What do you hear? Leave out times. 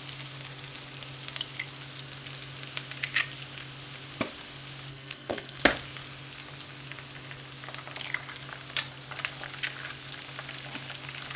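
Diced boiled potatoes sizzling and crackling in hot fat in a frying pan, with sharp taps as eggs are cracked and dropped in.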